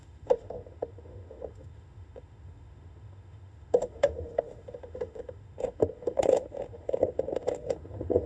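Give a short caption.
Handling noise from a phone camera being moved and repositioned.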